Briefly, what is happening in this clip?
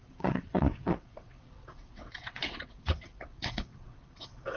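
Handling noise: irregular clicks, rustles and crunchy scraping as hands work a plastic tub lid, wire and a paper tube, and scrape copper wire with a blade.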